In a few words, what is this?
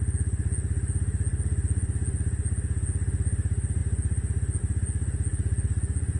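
cow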